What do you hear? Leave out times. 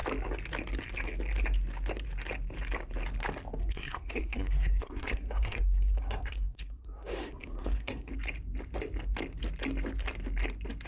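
Close-miked chewing of spicy braised chicken with Spam and sausage (budae jjimdak), a steady run of small crunches and clicks from the mouth.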